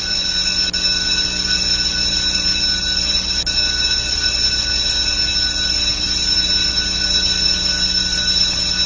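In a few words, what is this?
school bell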